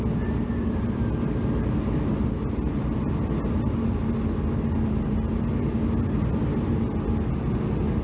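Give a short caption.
Dirt Super Late Model's V8 engine running steadily at low speed, heard from inside the cockpit as the car rolls slowly, with a steady high whine above it.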